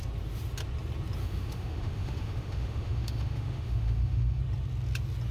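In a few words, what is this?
pickup truck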